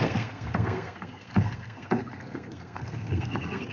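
A small rowboat being rowed through floodwater: a splash of water at the start, then a few separate knocks of the oars or paddle against the boat between strokes.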